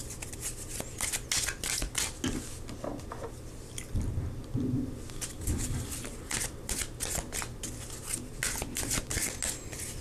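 A deck of Heaven and Earth Tarot cards being shuffled by hand: an irregular run of quick card clicks and slaps, thinning out for a couple of seconds about four seconds in.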